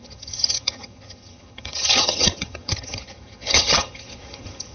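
Hands handling a thin glass-fibre backing disc and seizing wire, making a rustling, tearing sound about two seconds in and a sharp click about four seconds in.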